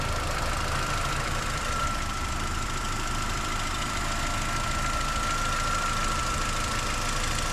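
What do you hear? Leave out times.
Mini One R50's 1.6-litre four-cylinder petrol engine idling steadily, heard close up under the open bonnet, with a thin steady high whine running through it.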